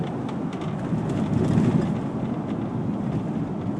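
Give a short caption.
Steady road noise of a car heard from inside the cabin while driving: tyres on the road and the engine running.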